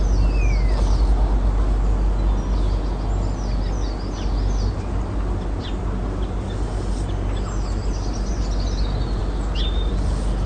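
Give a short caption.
Cellophane wrap crinkling and tearing off a cardboard perfume box.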